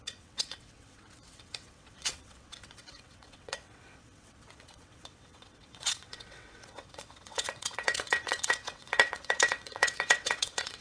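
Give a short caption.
Small metal chainsaw engine parts and hand tools clicking, tapping and clinking during bench assembly. Scattered single knocks.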